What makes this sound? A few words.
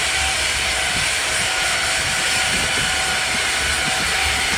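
dump truck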